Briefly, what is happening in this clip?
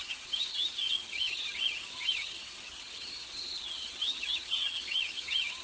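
Night-time chorus of frogs and insects.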